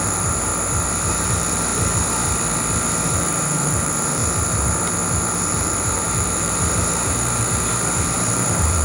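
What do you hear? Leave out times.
A steady background drone with several constant high-pitched tones over an uneven low rumble, mechanical in character, with no single event standing out.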